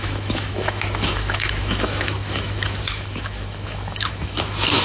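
Scattered sharp clicks and mouth noises close to a phone's microphone, about half a dozen spread across a few seconds.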